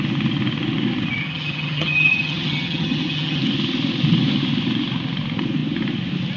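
A motor vehicle running: a steady low rumble that rises and falls slightly.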